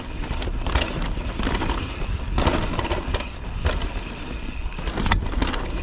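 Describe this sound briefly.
Canyon Torque Mullet full-suspension mountain bike descending a downhill trail at speed: steady wind buffeting the microphone, tyres on dirt and gravel, and frequent short knocks and clatter as the bike hits bumps.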